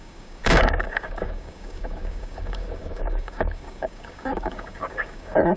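A band-powered 90 cm speargun fired underwater about half a second in: one sharp, loud crack. Scattered clicks and knocks follow from the shaft and line, with a denser cluster near the end.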